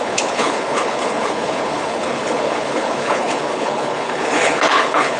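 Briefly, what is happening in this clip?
Kitchen handling sounds as a crumb crust is packed into a metal springform pan from a stainless steel bowl.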